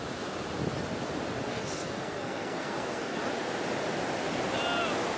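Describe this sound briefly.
Steady rush of ocean surf on a beach, mixed with wind buffeting the microphone.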